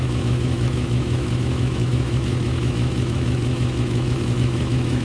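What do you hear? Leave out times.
RANEW 130 zigzag embroidery machine running steadily, stitching through hooped fabric: a steady motor hum with rapid needle stitching.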